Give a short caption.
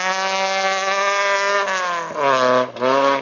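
Rally car engine revving hard through the gears, its pitch climbing and falling back at each gear change.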